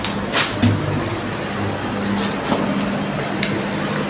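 A person eating a ripe mango close to the microphone: a few short mouth noises of biting and chewing over a steady low hum.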